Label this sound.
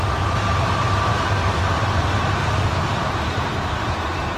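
vehicle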